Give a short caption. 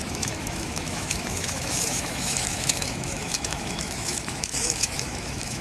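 An egg paratha sizzling in oil on a large flat iron tawa, a steady crackling fry, with street traffic behind it. A few sharp clicks.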